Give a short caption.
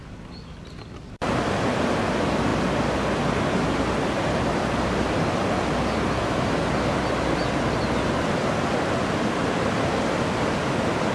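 A fast river rushing over rocky rapids.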